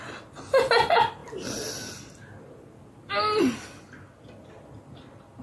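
A woman laughing briefly about half a second in, then a breathy exhale, and a short vocal sound falling in pitch a little later.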